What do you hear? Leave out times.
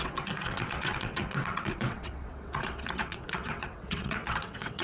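Typing on a computer keyboard.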